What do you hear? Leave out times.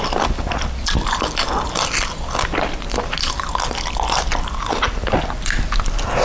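Close chewing and crunching of crispy fried Vietnamese spring rolls (chả giò) in rice-paper wrappers, rolled in lettuce and herbs: a steady run of small crisp crackles.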